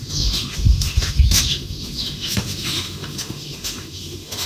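Small birds chirping off and on, with a few soft low thumps about half a second in.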